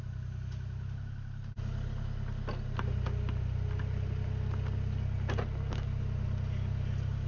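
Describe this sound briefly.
Kubota KX040-4 mini-excavator's diesel engine running steadily while it digs a trench in rocky soil, with occasional sharp knocks and clatter from the bucket.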